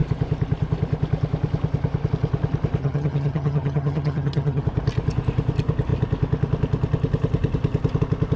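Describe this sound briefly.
Small boat engine running steadily with an even, rapid pulse, pushing a wooden boat along while trolling.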